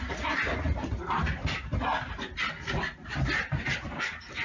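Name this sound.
dog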